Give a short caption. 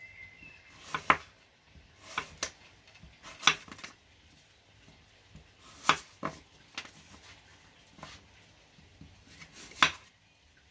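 Kitchen knife slicing apples into wedges on a wooden cutting board.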